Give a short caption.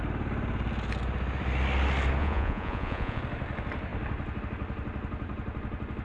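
Vehicle engine running steadily while driving along, with road noise and a few sharp clicks.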